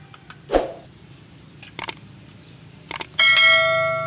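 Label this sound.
metal object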